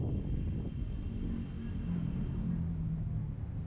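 Street ambience: a steady low rumble of traffic, with wind buffeting the microphone in the first moments and a faint engine-like drone in the second half.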